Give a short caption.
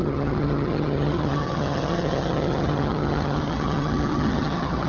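Motorbike engine running while riding, its pitch rising and falling with the throttle, under heavy wind noise on the microphone.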